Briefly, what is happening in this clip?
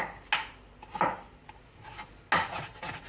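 Chef's knife chopping peeled zucchini on a cutting board. A few separate cuts knock on the board.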